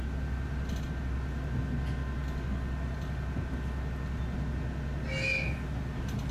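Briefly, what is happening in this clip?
Diesel railcar running along the track, heard from inside.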